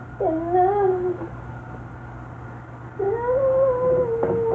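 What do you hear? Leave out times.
Wordless, drawn-out vocal moaning or humming, in four long wavering notes.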